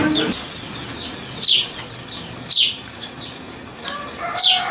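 A small bird chirping: three loud, short falling chirps, with fainter calls between them.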